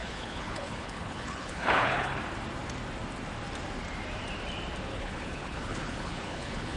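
Steady city street traffic noise, with a sudden loud rush of noise about two seconds in that fades within half a second, and faint brief high tones now and then.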